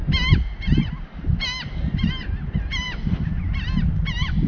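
Geese honking over and over, a steady run of short nasal calls at about two a second, with a low rumble underneath.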